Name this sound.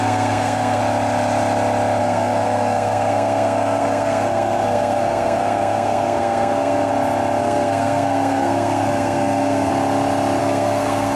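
tractor engine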